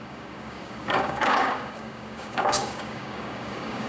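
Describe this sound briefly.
Knocks and clanks of an Allen key and the metal belt cover of a drum floor sander being worked loose and handled, several separate hits, one with a brief metallic ring.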